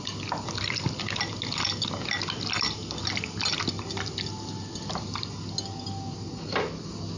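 Raw liver and kidney pieces squished by hand in a wet spice paste in a glass bowl: wet squelches and light clicks. They come thick and fast for about four seconds, then thin out, with one last one near the end.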